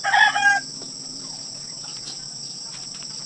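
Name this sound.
hand saw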